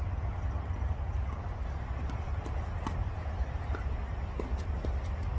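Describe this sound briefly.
Steady low rumble with a few scattered sharp knocks of tennis balls being struck and bouncing during play.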